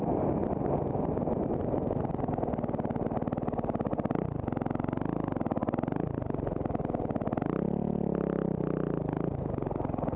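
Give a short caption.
Honda CRF450RX dirt bike's single-cylinder four-stroke engine running under way, with wind on the microphone.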